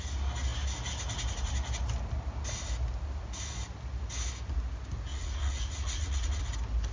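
Black marker pen rubbing on paper in short repeated strokes, colouring a drawn foot in solid, over a steady low hum.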